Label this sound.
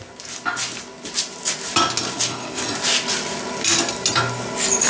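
hammer on anvil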